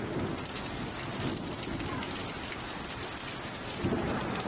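Heavy rain pouring down steadily in a thunderstorm, with a low rumble of thunder underneath.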